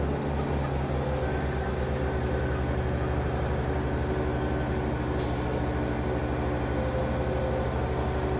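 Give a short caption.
Diesel engine of a Moffett truck-mounted forklift running steadily under way.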